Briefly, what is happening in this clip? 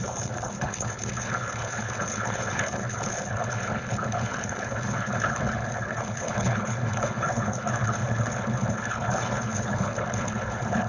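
Tap water running steadily into a plastic bucket while clothes are rubbed and squeezed in soapy water by hand.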